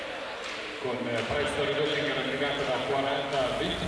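Indistinct talking and chatter echoing in an indoor basketball arena, with no clear words.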